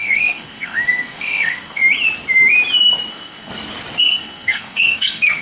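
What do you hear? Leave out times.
Rufous-bellied thrush singing: three bouts of short, warbling phrases with pauses between them, over a steady high-pitched background buzz.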